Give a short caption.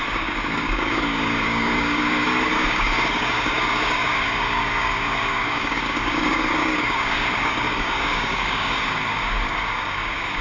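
Kawasaki KX500 two-stroke single-cylinder dirt bike engine running under way, its pitch rising and falling as the throttle opens and closes, over a steady rush of noise.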